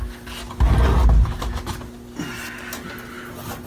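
Rummaging and handling noise: a low, heavy thump-like rumble about a second in, then fainter scraping and shuffling.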